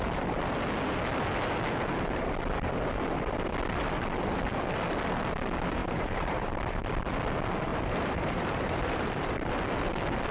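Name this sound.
outboard motor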